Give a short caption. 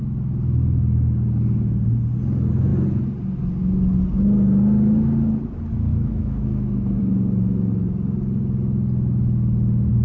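Straight-piped 5.7-litre HEMI V8 of a 2021 Dodge Durango R/T, heard from inside the cabin: a deep, steady exhaust drone while cruising.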